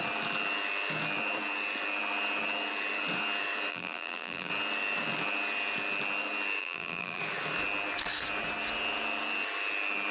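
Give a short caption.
Electric hand mixer running steadily, its beaters whipping flour into a thick cake batter in a stainless steel bowl: a constant motor whine.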